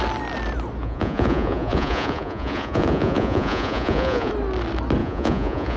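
Aerial fireworks shells bursting in a string of sharp bangs over a continuous crackling hiss, with a rapid cluster of bangs about two and a half seconds in.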